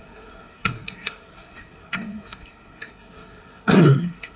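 Light plastic clicks and taps as a 9-volt-style battery is fitted into a plug-and-play kit's power module and handled on a tabletop, with a brief, louder vocal sound about four seconds in.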